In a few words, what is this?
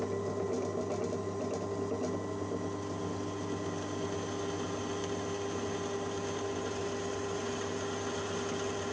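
drill press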